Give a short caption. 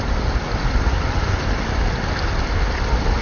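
Wind buffeting the microphone as an uneven low rumble, over the steady wash of small waves on the rocky shore below.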